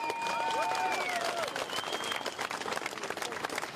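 Large crowd applauding, with several voices giving long drawn-out cheers in the first second and a half.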